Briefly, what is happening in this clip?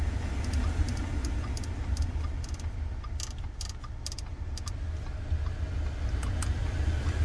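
Audi A4's climate-control blower fan blowing air over a steady low engine-idle rumble in the cabin.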